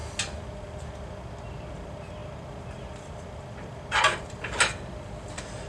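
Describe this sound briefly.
Metal clinks, taps and rattles of steel suspension parts and hand tools being handled as a control arm and ball-joint mock-up is taken apart.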